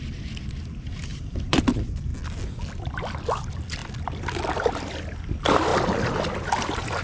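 Water splashing and sloshing against an inflatable kayak, over a steady low rumble, with a sharp knock about one and a half seconds in; the splashing grows louder near the end.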